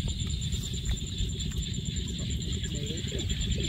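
Hands digging and squelching in wet mud and shallow water for mud clams, over a steady high-pitched insect drone and a few short, faint animal calls.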